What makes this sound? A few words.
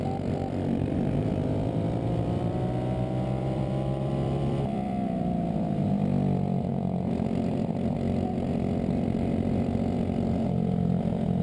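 kart engine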